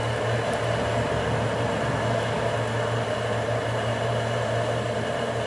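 Steady motor hum and whir of an electric blower supplying air to a small forge, running evenly.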